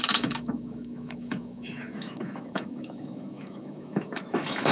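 Refrigerator's low hum with clicks and knocks of things being set on its shelves. The hum stops about two seconds in, followed by faint handling knocks and one sharp knock near the end.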